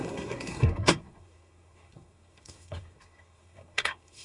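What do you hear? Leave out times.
Kitchen handling in a camper van: irregular knocks, clatter and scrapes as things are moved about and taken from a portable fridge.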